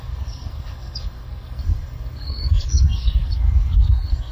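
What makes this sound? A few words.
bird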